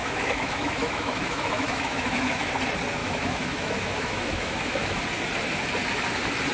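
Steady rush of flowing water from a stream or cascade, an even sound with no distinct events.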